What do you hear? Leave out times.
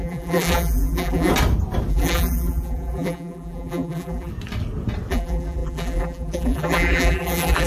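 Small tubing cutter being turned around a copper refrigerant line.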